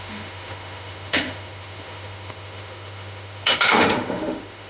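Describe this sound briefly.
Pot of rice cooking over a burner: faint sizzling over a low steady hum.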